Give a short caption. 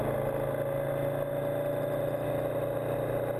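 Motorcycle engine running steadily at cruising speed, heard from a camera mounted on the bike, with road and wind noise.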